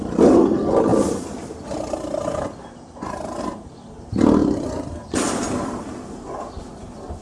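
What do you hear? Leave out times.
Tiger roaring in a series of calls.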